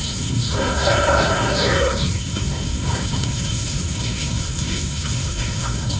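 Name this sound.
rooster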